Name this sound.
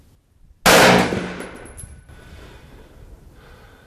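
rifle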